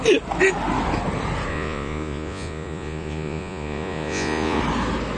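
Road traffic noise from passing vehicles, a steady rumble that swells toward the end.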